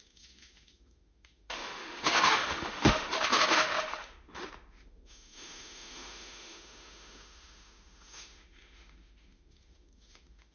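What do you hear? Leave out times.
Small squeeze tubes being pressed out onto slime covered in sequins: several loud, noisy squirts.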